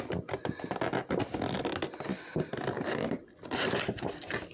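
Fingers scratching and picking at a cardboard toy box with a clear plastic window, a run of scratchy rustles and small clicks from the packaging, with a brief lull about three and a half seconds in.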